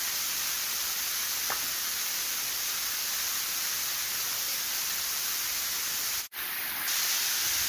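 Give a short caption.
Waterfall: a steady, loud rush of falling water, broken by three brief dropouts.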